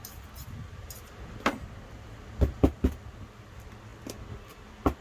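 Light knocks and clicks as metal tweezers, a plastic soil scoop and a small pot of succulents are handled and set down on a wooden work table: a few separate knocks, three close together around the middle and one near the end, over a steady low hum.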